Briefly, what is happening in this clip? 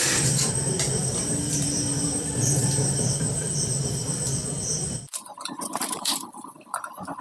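Thermocol (expanded polystyrene foam) being broken apart by hand: scattered sharp snaps and squeaky crackles.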